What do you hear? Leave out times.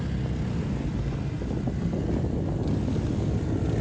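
Several dirt bikes and sport quads running together in a dense engine din, revs rising and falling.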